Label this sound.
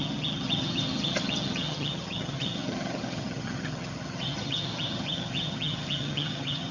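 bird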